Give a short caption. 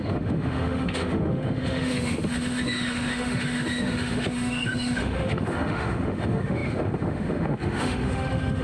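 Loud, steady machinery drone of fishing boats' engines and the deck winch hoisting a brail net of fish. A steady hum runs through it and breaks off briefly a few times.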